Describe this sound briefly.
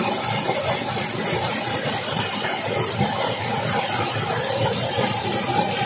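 Steady rushing of a small waterfall and stream, with wet squishing of a hand mixing a thick spice paste in a plastic plate.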